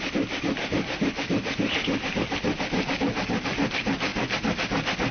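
Microfibre cloth wet with panel wipe rubbed quickly back and forth over a textured vinyl dashboard top, wiping excess polyurethane sealer from a crack, in rapid, even strokes several times a second.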